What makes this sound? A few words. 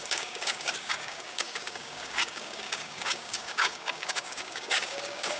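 fabric track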